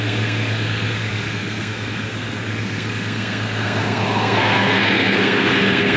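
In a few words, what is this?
machine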